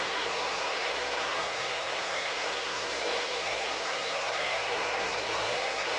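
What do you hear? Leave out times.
Corded electric dog-grooming clipper fitted with a 4F blade, running with a steady hum as it trims the fur on a dog's head.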